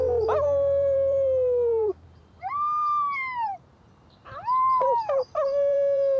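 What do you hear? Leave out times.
Four-week-old wolf pup howling, three short, high, arching howls that take turns with longer, lower howls from men imitating wolves. The lower howls sag in pitch at their ends. The pup's howls rise and fall.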